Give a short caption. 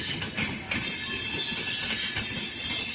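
LHB passenger coaches rolling past as the train arrives at a station, their steel wheels screeching shrilly on the rails.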